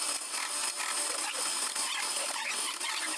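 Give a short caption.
Power tools working metal in a workshop: a continuous loud grinding, cutting noise with a faint steady high whine, unbroken by pauses.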